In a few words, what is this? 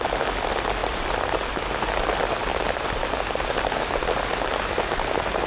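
rain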